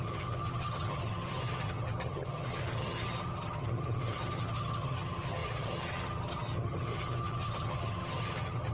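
Small electric motor of a miniature concrete mixer running steadily with a loud low hum, its soda-can drum turning and rattling on the frame.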